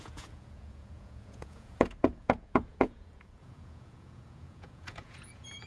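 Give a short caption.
Five quick knocks on a front door.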